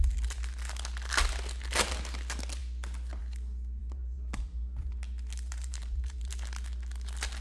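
Foil trading-card pack wrappers crinkling as they are handled and torn open, in scattered short bursts that are loudest about one to one and a half seconds in, with a quieter stretch in the middle.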